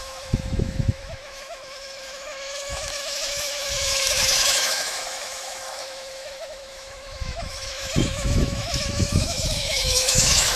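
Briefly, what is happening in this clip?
The brushless electric motor of a 3D-printed RC racing boat (a Tenshock Viper 1515 driving a flexible shaft) whines as the boat runs at speed.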